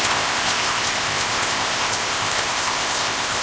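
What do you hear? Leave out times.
Rain falling steadily: an even hiss with irregular sharp clicks of drops striking.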